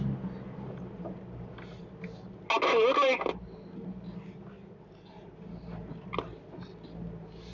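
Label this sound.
jeep engine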